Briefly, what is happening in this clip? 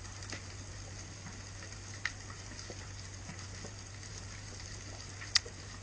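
Underwater ambience picked up by a diving camera in its housing: a steady low hum and hiss with a few sharp clicks.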